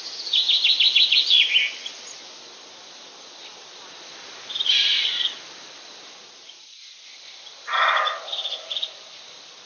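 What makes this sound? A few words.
birds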